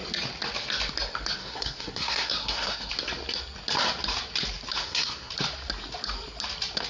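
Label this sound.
dogs eating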